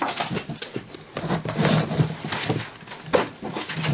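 Pages of a new 160 gsm sketchbook being opened and turned by hand: soft paper rustling with scattered light taps and clicks, one sharper click a little past three seconds in.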